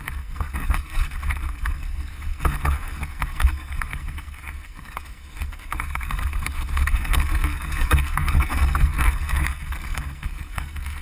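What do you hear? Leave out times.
Mountain bike descending a rocky dirt singletrack: wind buffeting the microphone, with tyres on loose stones and the bike rattling.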